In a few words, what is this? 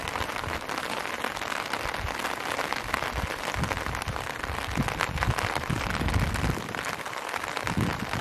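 rain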